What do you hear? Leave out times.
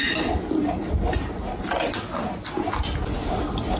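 Metal spoons clinking and scraping against glass plates during eating, with scattered small clicks and mouth sounds of chewing.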